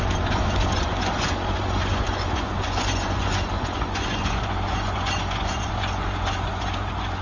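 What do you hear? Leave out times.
Mahindra 605 Di-i tractor's diesel engine running steadily under load as it drives a gyrovator (rotary tiller) through dry soil, slowly growing fainter as the tractor moves away. Irregular light knocks and clicks sound over the engine hum.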